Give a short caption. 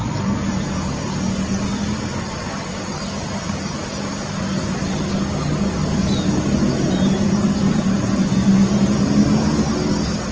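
Motor vehicle engine running with a steady hum.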